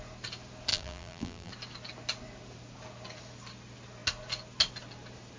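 A rubber brayer rolled back and forth through wet acrylic paint on a gel printing plate, giving sharp clicks and ticks at irregular intervals, with a quick run of three about three and a half to four and a half seconds in.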